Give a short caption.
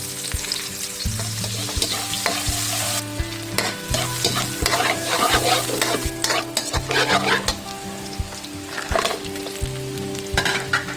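Onion, garlic and fried pork belly chunks sizzling in oil in a metal wok, stirred with a metal spatula that scrapes and clicks against the pan.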